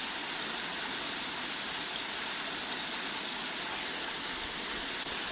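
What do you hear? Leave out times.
Small forest stream running over shallows: a steady sound of flowing water.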